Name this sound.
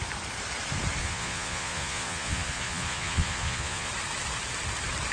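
fountain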